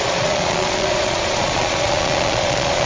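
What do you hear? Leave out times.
Vibratory finishing machine running, tumbling sprockets in abrasive stones to take the sharp edges off before anodising. Very noisy: a loud, steady noise with a low hum underneath.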